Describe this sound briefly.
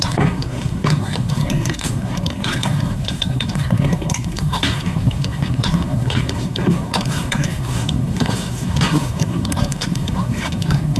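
Metal spoons clinking and scraping against bowls as several children eat, in many small irregular clicks over a low steady hum.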